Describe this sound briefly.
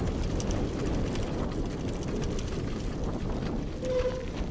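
All-terrain wheelchair (FTT) rolling fast down a bumpy dirt-and-grass track: wind rushing over the microphone, with tyres crunching and the frame rattling over the ground.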